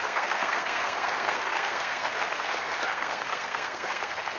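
Large audience applauding, steady clapping that dies away near the end.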